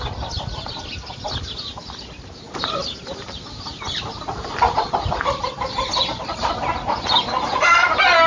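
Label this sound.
birds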